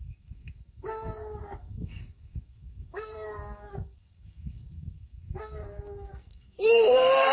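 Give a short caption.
A dog howling.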